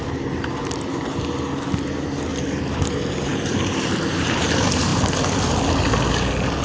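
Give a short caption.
A car driving up and passing close by on a wet road.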